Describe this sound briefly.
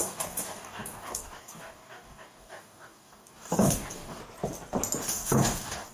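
A rough collie and a Belgian Tervuren puppy playing and vocalising.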